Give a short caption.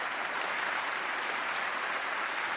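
Large audience applauding, steady dense clapping throughout.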